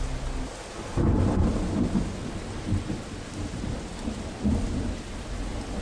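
Thunderstorm: steady rain, with a loud peal of thunder about a second in and further rumbles of thunder after it. The rain cuts off abruptly near the end.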